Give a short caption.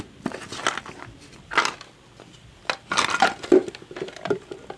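Crinkling of a plastic cookie sleeve and Oreo cookies knocking and clattering into a clear plastic grinder jar, in short irregular bursts with a few sharp knocks.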